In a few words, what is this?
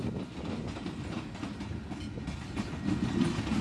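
freight train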